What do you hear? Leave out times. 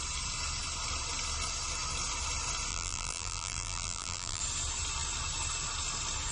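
Steady hiss of water flowing through the clear test pipe and hoses of a pipe-flow rig at about half a gallon per minute.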